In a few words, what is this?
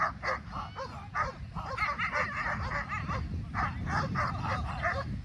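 dog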